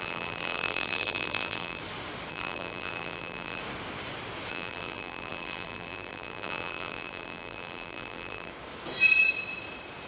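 Freight train of loaded timber wagons rolling past with a steady rumble. It gives two brief, high-pitched metal squeals, one about half a second in and a louder, many-toned one near the end.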